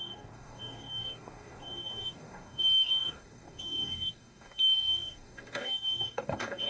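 Heat press timer beeping about once a second, eight short high beeps, signalling that the pressing time is up. A few knocks and clatter near the end as the press is handled.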